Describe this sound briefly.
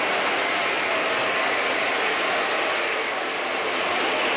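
O-gauge model train cars rolling along three-rail track.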